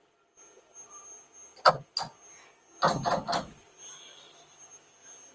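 Machine vises being tightened on an aluminium bar on a CNC mill: two sharp metal clicks about one and a half seconds in, then a quick run of about four knocks. A faint steady high whine sits underneath.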